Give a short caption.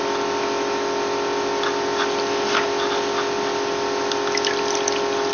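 A steady mechanical hum or whine held on one pitch.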